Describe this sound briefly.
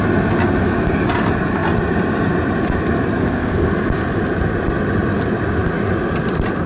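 A motor running steadily, a hum of several even tones over a noisy wash that fades slowly, with a few sharp knocks here and there.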